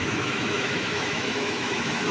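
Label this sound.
passenger train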